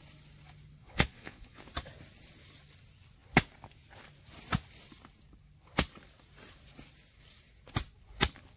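About eight sharp strikes of a hand tool on bamboo, coming at an uneven pace.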